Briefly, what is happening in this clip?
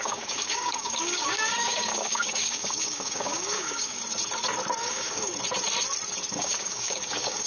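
Coconut cream frying down into latik in a pan: the curds bubble and sizzle in the coconut oil they have rendered out, with a steady hiss and many small crackles, while a spoon stirs through them.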